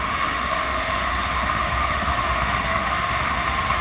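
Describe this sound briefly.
KTM 690 Enduro single-cylinder motorcycle running steadily while riding along a dirt track, with road and wind noise.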